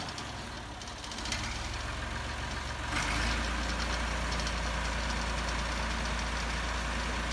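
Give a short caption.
Old Caterpillar 1500 kg forklift engine running.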